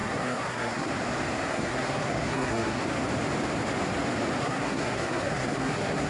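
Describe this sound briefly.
Sea surf breaking and washing up the beach, a steady rush of water.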